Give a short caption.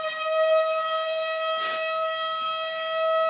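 A fire siren wails steadily.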